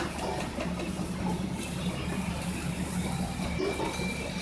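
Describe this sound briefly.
A steady low mechanical drone fills a commercial kitchen, over the hiss of a marinated steak sizzling and flaring on a ridged grill pan over a gas burner, with a few light knocks.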